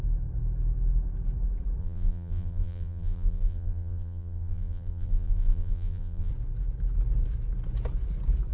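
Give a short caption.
Cabin noise of a Toyota SW4 rolling very slowly over a dirt road.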